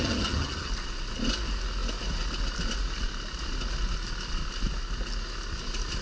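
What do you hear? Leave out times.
Enduro motorcycle engine running steadily while riding, over a constant low rumble.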